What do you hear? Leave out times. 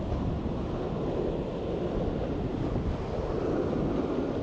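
Ocean surf breaking and washing over a rocky reef in steady, surging waves, with wind rumbling on the microphone.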